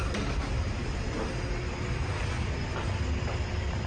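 Two short clicks as an elevator hall-call button is pressed, followed by a steady low rumble of room ambience.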